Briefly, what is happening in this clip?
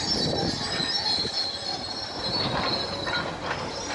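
Crawler bulldozer working: diesel engine running under load while its steel tracks give a steady high squeal and clank in irregular surges.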